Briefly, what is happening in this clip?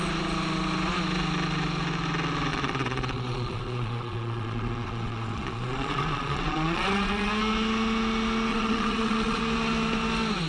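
Stage6 R/T big-bore Zip two-stroke scooter engine at full race pace, heard from onboard.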